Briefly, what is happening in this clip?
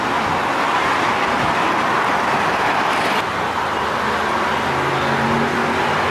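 Steady highway traffic noise, with the hum of passing car engines.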